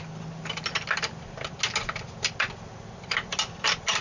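Coloured pencils clicking and tapping against one another as they are handled, in a quick irregular run of light clicks.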